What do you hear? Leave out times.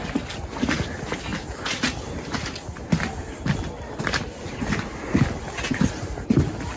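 Footsteps walking at a steady pace along an unpaved alley of packed earth and stone, with voices in the background.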